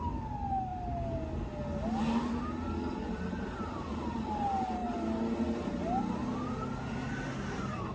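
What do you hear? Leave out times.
Ambulance siren wailing, heard from inside the ambulance's cab.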